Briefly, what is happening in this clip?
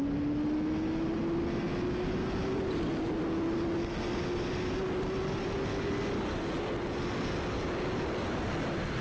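Kawasaki Ninja H2's supercharged inline-four pulling hard under heavy throttle, short of wide open.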